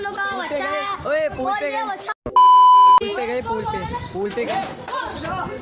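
Several men's voices talking and shouting over one another. About halfway through, a loud, steady, high-pitched beep lasting under a second cuts in over them, after a brief drop to silence: a censor bleep laid over a word.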